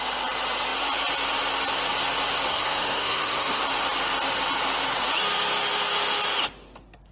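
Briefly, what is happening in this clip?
Handheld electric drill drilling a hole for a new turbo oil return: two brief blips of the trigger.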